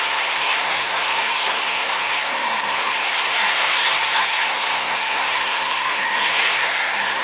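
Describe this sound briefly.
Hot-air heat gun blowing steadily with an even hiss, heating an LED lamp's circuit board from below to melt the solder under an LED.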